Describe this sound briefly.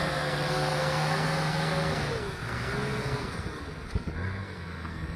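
Nissan Patrol Y60 engine held at high revs as it drives its tyres through deep mud, under a noisy spray of mud and tyre sound.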